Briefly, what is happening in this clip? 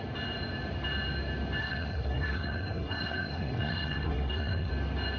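Diesel-hauled passenger train pulling slowly into a station: the locomotive's low engine rumble under a steady high squeal from the wheels.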